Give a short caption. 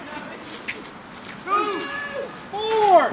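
A softball bat hitting a slowpitch softball.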